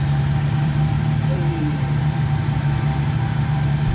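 Turbocharged Toyota 2JZ straight-six running steadily on an engine dyno, its revs settled after a pull, with a constant low drone.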